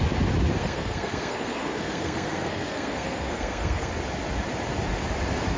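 Ocean surf washing steadily over a rocky cobble beach, with gusts of wind buffeting the microphone during the first second.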